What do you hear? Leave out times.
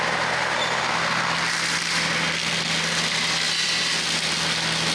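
Compact tractor's diesel engine running steadily under load while the front-mounted Hardee Brush Tiger hydraulic rotary cutter spins and chops through brush.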